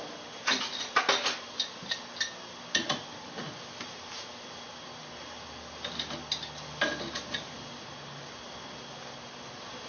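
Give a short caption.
Metal clinks and knocks from steel tool parts and pipe fittings being handled and tightened with a wrench, in several short clusters of sharp taps.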